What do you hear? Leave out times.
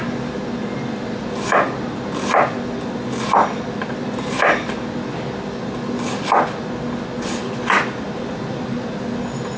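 Imarku 8-inch chef's knife dicing an onion on a cutting board.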